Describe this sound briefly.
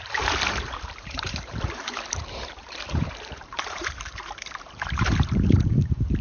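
Shallow river water rippling and splashing in short bursts as a hooked picuda is drawn through the shallows on the line.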